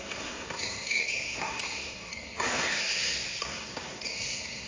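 Badminton shoes squeaking repeatedly on the court mat as players move, with a short rush of noise about two and a half seconds in.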